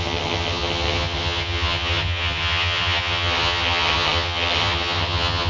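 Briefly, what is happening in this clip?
Surf breaking and washing over a shingle beach.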